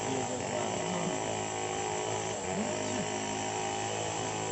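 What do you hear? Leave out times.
Steady motor drone at a constant pitch.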